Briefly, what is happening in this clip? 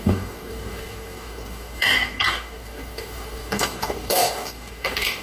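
Metal ladle knocking and scraping against a stainless steel stock pot while stirring thick beef goulash.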